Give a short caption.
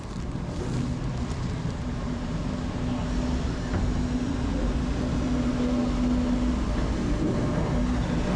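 Steam train, LMS Black Five 4-6-0 No. 45212, rolling into the station platform tender-first with its rake of carriages.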